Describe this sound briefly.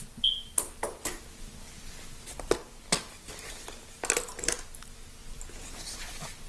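Handling noise from a hard-shell scooter bag and its hard plastic bracket: irregular clicks, knocks and rustles as they are picked up and turned over.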